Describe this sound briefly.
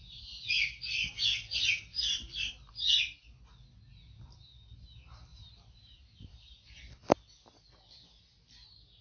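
High-pitched chirping animal calls.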